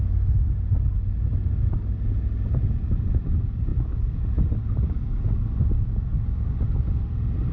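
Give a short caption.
Honda CRF1100L Africa Twin's parallel-twin engine running steadily while riding, with wind rushing over the microphone.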